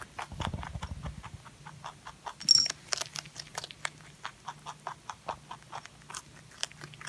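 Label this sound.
rabbit chewing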